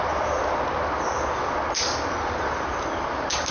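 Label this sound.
clicks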